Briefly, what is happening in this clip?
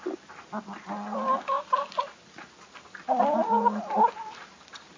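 Backyard hens clucking in scattered short bursts as they forage.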